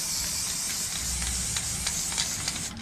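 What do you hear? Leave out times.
Aerosol spray paint can spraying paint onto a wall in long hissing bursts.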